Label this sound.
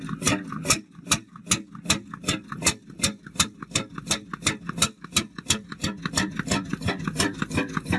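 stationary engine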